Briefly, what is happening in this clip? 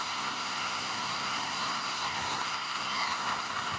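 Craftsman V20 10-inch battery-powered chainsaw cutting into a hardwood stump: the motor runs steadily under load with a high whine while the chain rasps through the wood.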